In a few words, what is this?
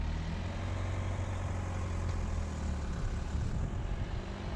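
car engine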